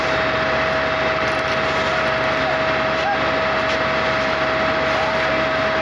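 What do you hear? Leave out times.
A fire tender's engine running steadily, with a steady tone through it and voices in the background.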